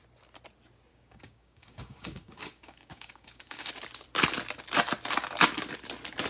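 Foil wrapper of a Mosaic 2020 NFL trading-card pack being torn open and crinkled by hand: a few light clicks and rustles at first, then dense crackling from about two seconds in, loudest over the last few seconds.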